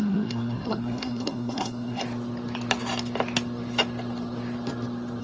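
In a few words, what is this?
hand tool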